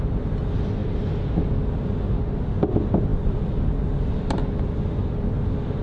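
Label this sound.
background noise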